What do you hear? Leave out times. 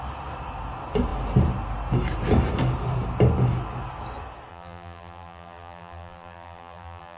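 Low steady hiss of flatbread cooking in a dry pan on a gas stove.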